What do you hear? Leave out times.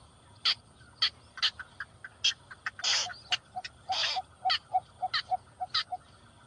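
Lure recording of bittern calls, the 'cò lép' and cinnamon bittern ('cò lửa'), played for night netting.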